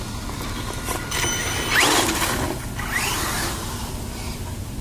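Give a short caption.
Traxxas 1/16 Summit brushless electric RC truck driving in short bursts: a high-pitched motor and speed-controller whine that comes and goes with the throttle, with clicks and knocks as it runs over paving and grass.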